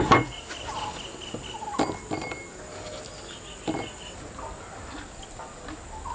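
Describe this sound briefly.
About half a dozen knocks and clinks of food and utensils against ceramic bowls on a wooden table.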